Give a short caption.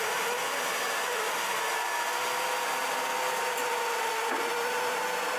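Delta 3D printer printing its first layer: the stepper motors whine in pitches that rise and fall as the print head moves, over a steady whirr of cooling fans.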